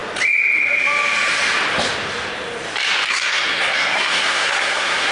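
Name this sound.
whistle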